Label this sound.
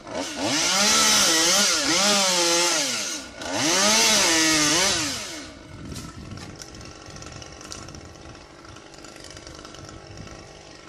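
chainsaw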